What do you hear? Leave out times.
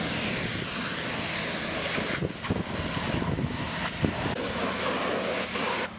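Water spraying from a hose onto a burnt, smoking pickup truck to put out the fire, a loud continuous rushing hiss of spray and steam, over the steady drone of an engine running.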